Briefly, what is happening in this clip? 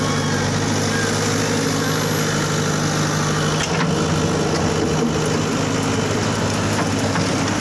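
JCB backhoe loader's diesel engine running steadily while its excavator arm digs silt out of a drain.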